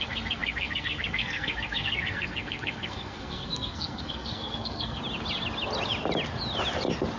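Northern cardinal and American robin singing: a fast run of down-slurred whistled notes, then more varied phrases. A few sharp thumps near the end.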